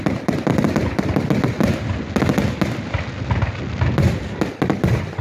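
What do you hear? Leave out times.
Fireworks finale.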